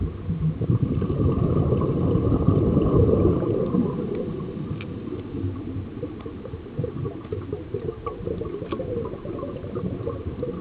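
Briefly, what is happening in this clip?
A scuba diver's exhaled breath bubbling out of the regulator underwater.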